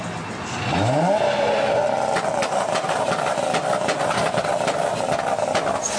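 Car engine revving up hard while the tyres spin and squeal in a burnout: a held, wavering squeal with a rapid run of sharp cracks in the middle. The revs drop away near the end.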